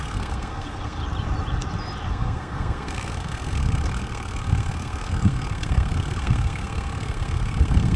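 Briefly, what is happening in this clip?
Riding a bicycle along a path: continuous low rumble of wind buffeting the microphone and tyres rolling, with a steady hum above it.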